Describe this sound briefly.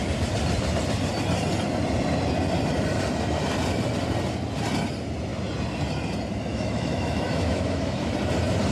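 Double-stack intermodal freight train passing close by: loud, steady rolling of the well cars' wheels on the rails, with occasional clicks.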